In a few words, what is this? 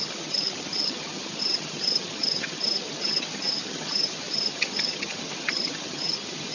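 cricket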